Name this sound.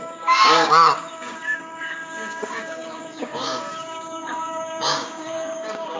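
goose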